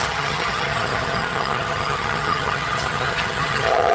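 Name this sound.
steam whistle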